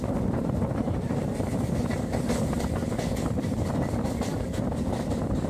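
A passenger train running along the track, heard from an open carriage door: a steady loud rumble of wheels on rail, with a run of sharp clicks in the middle.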